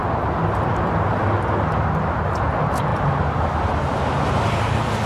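A motor vehicle engine running steadily: a continuous low hum over a wash of outdoor noise.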